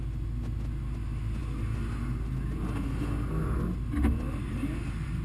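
Drift car's engine idling steadily, heard from inside the cabin, with a single short knock about three and a half seconds in.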